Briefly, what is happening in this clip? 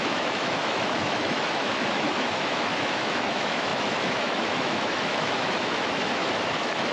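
Shallow, fast creek rushing over rocks in white-water riffles: a steady, loud rush of water with no change.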